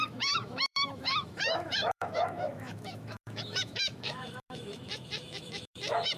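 A puppy yelping and whining in a rapid series of short, high-pitched cries, several a second, with brief breaks where the sound cuts out.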